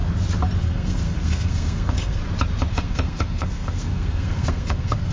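Meat cleaver chopping roast meat on a wooden chopping block: a few single chops, then two quick runs of about five or six strokes each in the second half. A steady low rumble runs underneath.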